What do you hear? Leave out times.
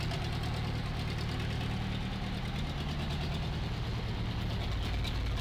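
Allis-Chalmers KO crawler's Hesselman-type engine running steadily at idle, loud and close.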